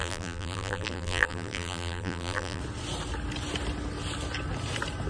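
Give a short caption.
Outdoor ambience: a low rumble of wind on the microphone, with faint footsteps on grass.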